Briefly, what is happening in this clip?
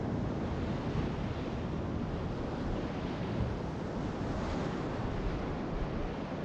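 Rushing whitewater of a creek rapid, heard close up from a kayak running it, with wind noise on the microphone. The rush grows gradually louder as the rapid gets nearer.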